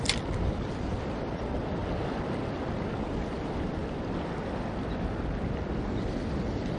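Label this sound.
wind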